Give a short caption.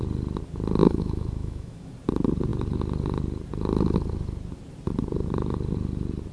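Domestic cat purring steadily.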